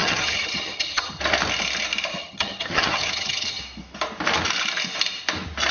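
Recoil starter rope on a small Suffolk Super Colt engine pulled sharply several times in a row, about once a second, each pull a rasping whirr as the engine turns over. It never catches or runs.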